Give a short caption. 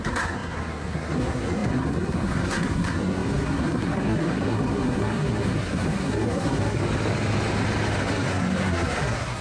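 Chevrolet Silverado dually's 6.6 L Duramax diesel engine working under load while pushing snow with a Western V-plow, with the plow blade scraping.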